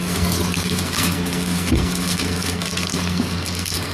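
Shiny metallic foil gift wrap crinkling and tearing as it is pulled open by hand, in scattered crackles, with one dull thump about two seconds in. A low steady hum runs underneath.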